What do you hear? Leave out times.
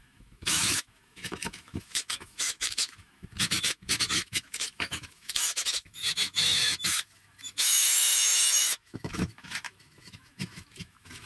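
Hand woodworking on plywood.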